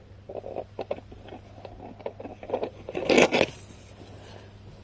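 Light clicks and rustles of small plastic toy horse-jump pieces being handled and fitted together, with one louder rubbing scrape about three and a half seconds in.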